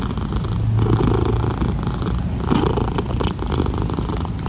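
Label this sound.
cat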